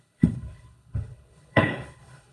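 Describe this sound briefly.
Wooden rolling pin rolling out chapati dough on a kitchen worktop.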